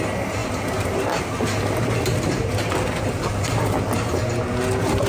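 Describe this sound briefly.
Cattle barn sounds: a steady low hum under scattered knocks and clatters as Jersey heifers shift about in a pen with a concrete floor.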